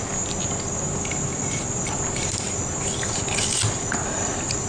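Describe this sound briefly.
A steady high-pitched insect trill, with a few soft clicks and scrapes from a fillet knife cutting along the side of a fish.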